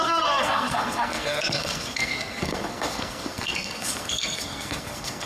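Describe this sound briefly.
Players calling out to each other during a seven-a-side football match, with the sharp thud of the ball being kicked a few times.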